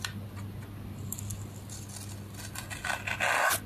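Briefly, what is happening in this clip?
A paper sticker label being picked at with a fingernail and peeled off a cardboard lipstick carton: a few small clicks and scratches.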